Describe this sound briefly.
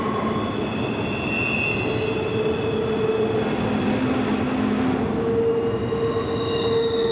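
Double-stack container cars of a freight train rolling across a steel trestle bridge: a steady heavy rumble of wheels on rail.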